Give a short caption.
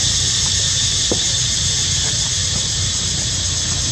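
Steady high, even buzzing of an insect chorus, over a low rumble.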